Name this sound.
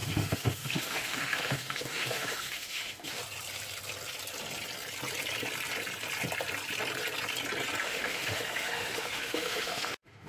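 running tap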